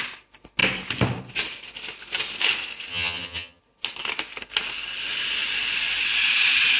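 Scissors snipping through a foil seed packet and the packet crinkling, then, after a short break about three and a half seconds in, small coated cauliflower seeds pouring from the packet into a glass Petri dish as a steady hiss for about three seconds, ending in a few light clicks.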